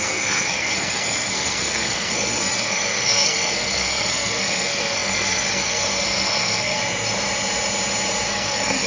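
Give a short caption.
Takamaz X12 CNC lathe running its automatic turning program, the spindle spinning the workpiece: a steady mechanical whine of several high tones over an even machine noise.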